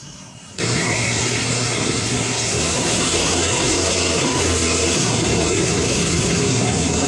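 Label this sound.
background noise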